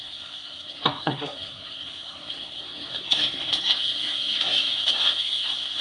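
Bitter gourd and potato pieces sizzling in oil in a metal wok, with a single knock about half a second in. From about two and a half seconds in, a metal spatula stirs and scrapes the pan, and the sizzle grows louder as the spice paste is fried in.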